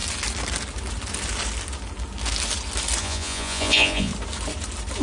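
Clear plastic bag crinkling and rustling as sliced red chilies are shaken out of it into a wok, with one louder crackle about three and a half seconds in. A steady low hum runs underneath.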